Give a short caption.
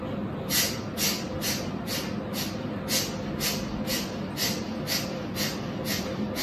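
Kapalbhati pranayama at speed.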